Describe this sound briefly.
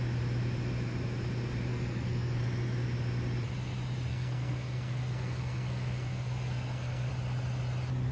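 Single-engine propeller plane's engine and propeller droning steadily inside the cabin in flight, a loud steady low hum.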